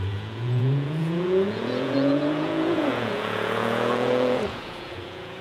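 Nissan GT-R R35's twin-turbo V6, breathing through a full Akrapovic exhaust, accelerating hard with the revs climbing. There is a quick upshift about three seconds in, the revs climb again, and the engine comes off the throttle shortly before the end.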